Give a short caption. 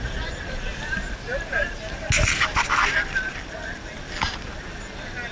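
Indistinct chatter of many voices from rowing crews crowded around the boat.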